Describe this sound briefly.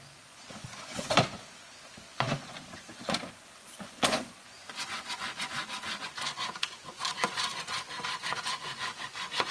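Hand pruning saw cutting through bamboo poles, with rapid back-and-forth rasping strokes in several spells separated by pauses. A few sharp knocks of bamboo come between the spells.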